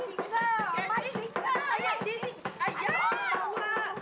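Several people's voices talking over one another, with frequent light knocks and clicks.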